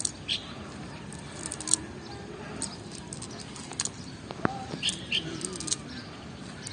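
A cast net being handled on grass: soft rustling and scattered light clicks as it is gathered by hand, with a few short bird chirps in the background.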